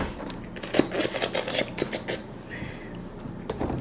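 Thin plastic water bottle being handled, its cap twisted and its walls crinkling in a quick run of sharp clicks and crackles, then set down on the table near the end.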